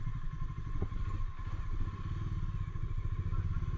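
Motorcycle engine running at low speed as the bike rolls along, a fast steady low throb. A short knock sounds about a second in, and a faint steady high tone runs beneath.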